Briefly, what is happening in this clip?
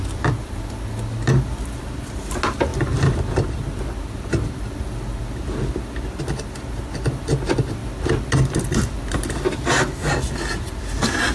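Scattered light clicks and knocks of power cables and connectors being handled and plugged into a crypto-miner control board.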